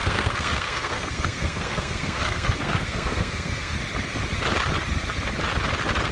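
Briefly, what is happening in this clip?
Wind buffeting the microphone over the steady hiss of Lake Michigan surf breaking on the shore.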